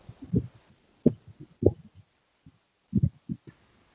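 Scattered short, dull low thumps at irregular intervals over a video-call microphone line, like a microphone or desk being bumped.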